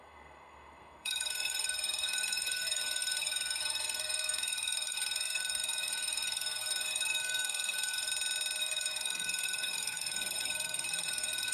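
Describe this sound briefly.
The two electric warning bells of a French level crossing ringing continuously and loudly as the barriers come down, signalling an approaching train.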